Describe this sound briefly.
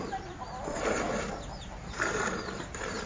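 Cow being milked by hand into a steel bucket: milk squirting into the pail in a steady rhythm.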